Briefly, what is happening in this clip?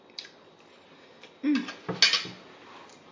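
Close-miked eating sounds: a metal fork clicking against a plate, with chewing and wet mouth noises on a meal of corned beef, cabbage and potatoes. They come in short scattered bursts.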